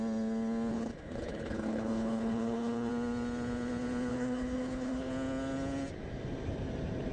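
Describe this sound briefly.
Yamaha motocross bike's single-cylinder engine under hard acceleration, its pitch climbing through each gear and dropping back at each shift or throttle lift, several times over. Wind rushes over the helmet-mounted microphone throughout.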